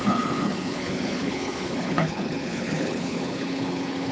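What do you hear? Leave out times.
Hyundai crawler excavator's diesel engine running steadily under load.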